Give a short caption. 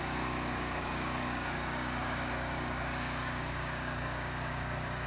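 Small gasoline engine on a self-propelled guardrail post driver running steadily, powering the machine's hydraulics.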